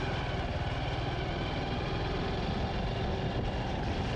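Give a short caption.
Honda CT125 trail bike's single-cylinder four-stroke engine running steadily under way, with the tyres rolling over rocks and gravel in a shallow creek bed.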